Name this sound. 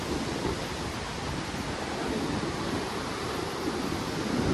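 river water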